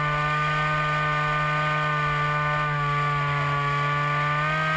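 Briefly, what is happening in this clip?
Electric motor and propeller of a Dynam Hawk Sky RC plane, heard from its onboard camera, whining at a nearly constant pitch.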